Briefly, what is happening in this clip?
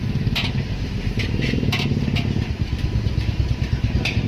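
Metal spatula clanking and scraping against a large iron wok while stir-frying noodles, in scattered strikes, over a steady low rumble.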